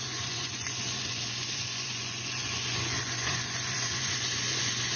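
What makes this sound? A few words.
frying pan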